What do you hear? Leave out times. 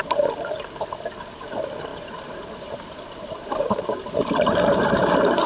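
Scuba diver's regulator breathing underwater.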